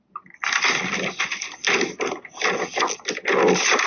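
Sheets of drawing paper rustling and crackling as they are handled and turned close to a laptop microphone, in a series of irregular bursts, heard through video-call audio.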